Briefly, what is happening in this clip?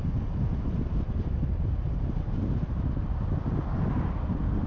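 Wind buffeting the microphone of a car-mounted action camera while driving: a steady, heavy low rumble of wind and road noise.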